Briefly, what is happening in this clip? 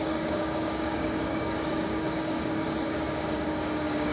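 Running sound of a DB class 186 electric locomotive hauling a freight train of about 900 tonnes, heard from the driver's cab. A steady hum holds one pitch throughout over the even rumble and hiss of the moving train.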